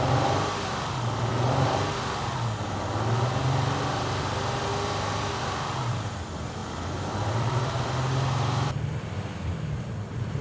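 Honda V6 engine running with an uneven, wavering note from a misfire: the suspect spark plug and ignition coil, swapped from cylinder 3 to cylinder 5, leave that cylinder not firing. The sound turns duller about nine seconds in.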